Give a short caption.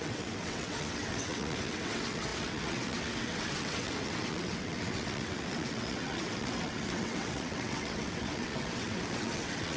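A long freight train of open box wagons rolling past close by at speed, the wheels running steadily over the rail joints.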